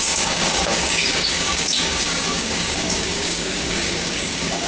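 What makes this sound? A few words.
frying food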